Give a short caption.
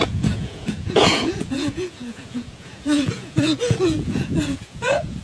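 A person's voice making wordless, breathy vocal sounds: gasps, coughs and short strained cries and grunts in irregular bursts.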